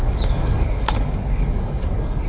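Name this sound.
bird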